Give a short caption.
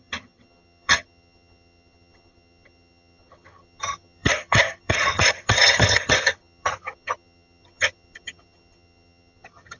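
Sharp metallic clicks and clinks of hand tools working the bolts of a clutch assembly and its improvised puller.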